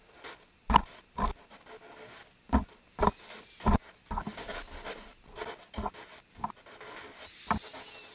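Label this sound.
snow shovel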